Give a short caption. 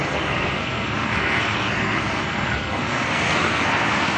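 F-35B jet engine and lift fan in a vertical-landing hover.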